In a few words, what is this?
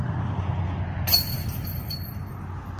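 disc golf basket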